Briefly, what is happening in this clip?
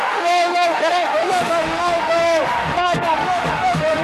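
A man's excited goal call.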